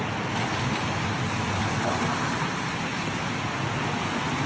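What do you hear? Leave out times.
Road traffic on a rain-wet street.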